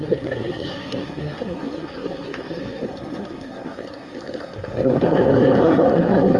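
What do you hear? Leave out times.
A scuba diver breathing through a regulator underwater.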